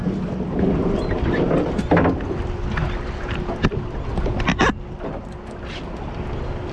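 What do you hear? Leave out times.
Fishing boat at sea: wind on the microphone and water against the hull over a steady engine hum.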